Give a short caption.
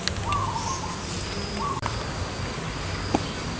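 Outdoor ambience of birds chirping with short, repeated high calls over insect noise, with a few light clicks.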